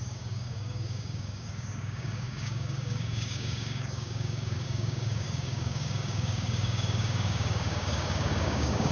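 A motor vehicle's engine running steadily nearby, growing louder through the stretch.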